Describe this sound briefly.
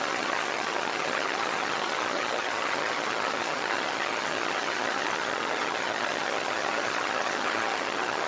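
Small waterfall, a thin curtain of water falling onto rocks and a shallow pool, splashing at a steady rate.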